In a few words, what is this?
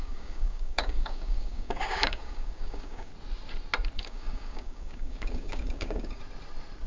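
ratchet wrench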